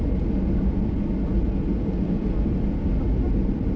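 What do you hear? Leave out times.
Boeing 737-800 cabin noise while taxiing: the CFM56 jet engines and airframe give a steady low rumble that neither rises nor falls.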